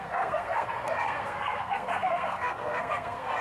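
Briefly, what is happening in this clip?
A pack of boar-hunting dogs yelping and barking together, many short high yips overlapping without a break.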